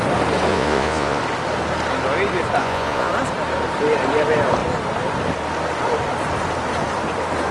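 Steady wash of sea water and waves, with wind on the microphone and faint distant voices in the middle.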